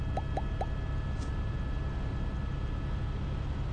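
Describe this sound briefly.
Airbus H125 (AS350 Esquilo) helicopter in flight, heard from inside the cockpit: a steady low rumble of main rotor and Arriel turboshaft.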